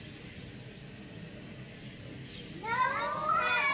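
A few short, high bird chirps over a quiet outdoor background, then about three seconds in a group of children's voices calls out loudly together, their pitch rising.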